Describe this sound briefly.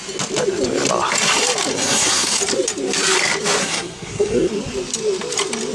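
Domestic pigeons cooing continuously, several birds overlapping. Sharp metallic clicks and rattles come from a loft compartment's wire-grille door being handled and opened.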